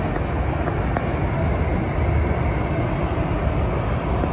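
City street ambience: a steady low rumble of passing car traffic with no distinct events.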